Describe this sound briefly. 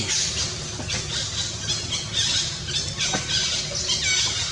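Macaques squealing and squawking: a rapid run of short, high-pitched calls over a steady low hum.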